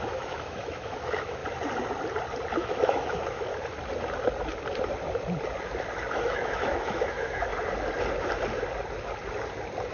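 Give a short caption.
Small sea waves lapping and sloshing against shoreline rocks, a steady watery wash.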